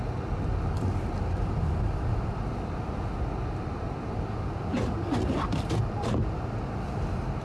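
Steady low vehicle rumble of engine and road noise, heard from inside a car's cabin. About four and a half seconds in, a quick run of five or six sharp clacks or knocks comes within a second and a half.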